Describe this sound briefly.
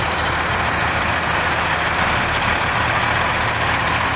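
A Sterling LT8500 dump truck's Cummins ISC 8.3-litre inline-six turbo diesel running steadily.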